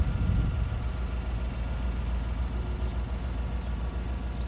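Chevy Silverado 1500's 5.3-litre V8 running steadily at low speed as the pickup creeps slowly along the driveway, just after being refilled with fresh oil.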